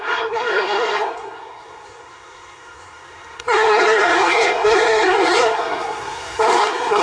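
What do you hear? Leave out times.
Nathan K5LA five-chime air horn on an approaching Amtrak passenger locomotive.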